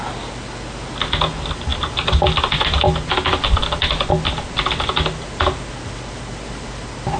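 Computer keyboard typing: a quick run of keystrokes lasting about four seconds, entering a shell command, followed by one faint keypress near the end.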